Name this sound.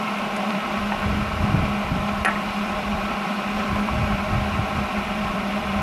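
welder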